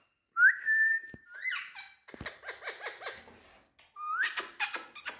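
Indian ringneck parakeets whistling and calling: one long held whistle about half a second in, then a run of short up-and-down calls, a brief pause, and fast sharp chattering near the end.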